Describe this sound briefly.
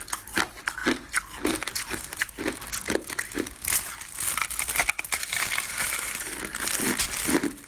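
Close-up crunching and chewing of a chunk of freezer frost ice in the mouth.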